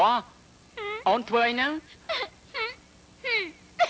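A high voice making playful, wavering whining cries and exclamations in about six short bursts.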